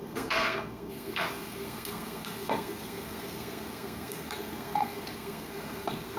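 Scattered household knocks and clinks, about six separate short hits, the loudest about half a second in, over a faint steady hum.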